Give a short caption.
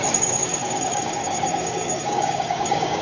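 Metal lathe cutting a welded steel truck driveshaft end: the tool bit makes a high, wavering tone over the lathe motor's steady hum.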